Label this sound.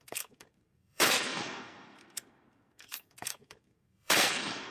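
rifle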